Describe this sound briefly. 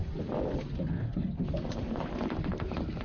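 Wind buffeting the microphone aboard a small fishing boat at sea.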